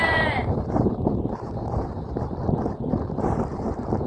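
A lamb bleating once, a single held call at the very start, then steady wind rumble on the microphone.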